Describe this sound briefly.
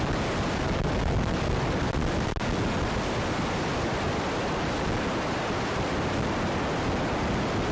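Big forklift running under load as it moves a boat, heard as a loud, even rush of engine and machine noise with no clear pitch.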